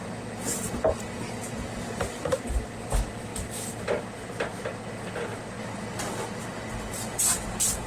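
Household knocks and clatters: one sharp knock about a second in, then scattered smaller knocks and rustles, over a steady low room hum.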